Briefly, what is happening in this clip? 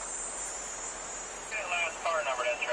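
Loaded coal hopper cars rolling past on the rails, a steady rushing wheel-on-rail noise.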